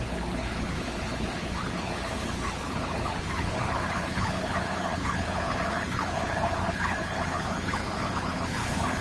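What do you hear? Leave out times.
Steady hum of running shop machinery.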